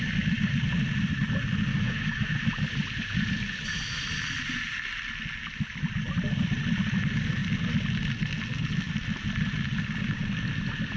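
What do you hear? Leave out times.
Underwater noise picked up by a camera in shallow water: an unsteady low rumble of water surging around the camera, with a steady hiss and a faint high tone above it.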